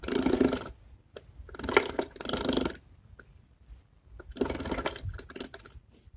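Java sparrow bathing in a small plastic bird bath, beating its wings in the water in four short bursts of splashing, with small drips and taps between them.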